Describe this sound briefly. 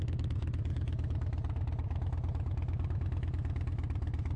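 Harley-Davidson Softail Deuce's fuel-injected Twin Cam 88B V-twin idling through chrome dual exhaust pipes.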